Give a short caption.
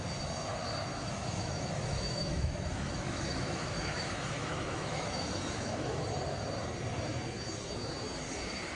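RAF F-35B Lightning II's Pratt & Whitney F135 engine in afterburner on takeoff and climb-out.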